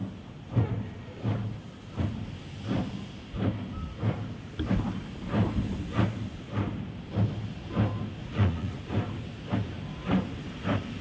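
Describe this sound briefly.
Two coupled JS-class 2-8-2 steam locomotives working at low speed, with a steady chuff of exhaust beats. The beats quicken a little and grow louder as the engines come nearer.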